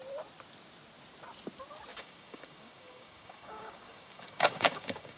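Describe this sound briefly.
Chickens clucking as they feed.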